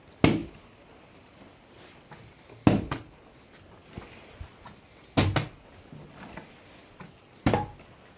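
A partly filled plastic water bottle landing on wooden boards after flips: four thuds about two and a half seconds apart, each followed by a quick second knock as the bottle bounces and tips over rather than landing upright.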